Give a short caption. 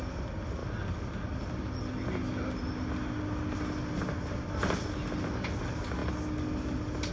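Inside a VDL DB300 double-decker bus on the move: a steady low diesel engine and road rumble, with a drivetrain whine that holds and shifts pitch a few times as the bus changes speed, and occasional rattles and clicks from the body.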